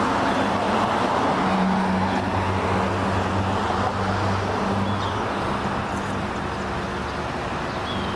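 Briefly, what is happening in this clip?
Road traffic on a wide city street.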